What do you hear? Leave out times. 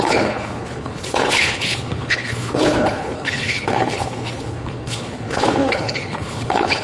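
A tennis baseline rally.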